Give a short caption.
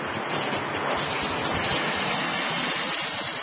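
Street traffic passing close by.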